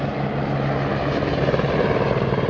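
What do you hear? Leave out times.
Two Eurocopter AS350 Squirrel helicopters flying in close formation.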